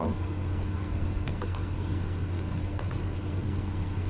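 Two pairs of sharp computer-keyboard clicks, about a second and a half apart, as the presentation slide is advanced, over a steady low electrical hum. A brief vocal murmur comes just at the start.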